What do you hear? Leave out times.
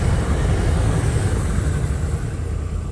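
Electric passenger train passing on the line.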